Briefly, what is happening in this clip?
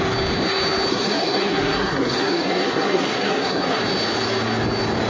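Jet engines of a FedEx Boeing 767-300F freighter running close by.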